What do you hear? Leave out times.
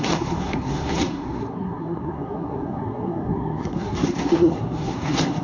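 Plastic flour bag crinkling in three short bouts as flour is added to a glass bowl of potato and beef, over a steady low background hum.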